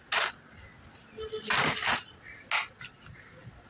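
Potato chips crunching as they are bitten and chewed: a few short, crisp crunches with quiet between them.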